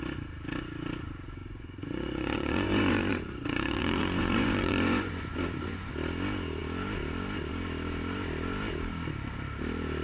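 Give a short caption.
Honda TRX450R sport quad's single-cylinder four-stroke engine.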